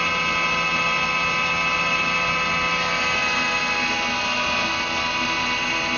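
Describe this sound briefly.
Planer-thicknesser (jointer) running with a steady whine as a long Sapele board is passed over its cutter block for edge-straightening.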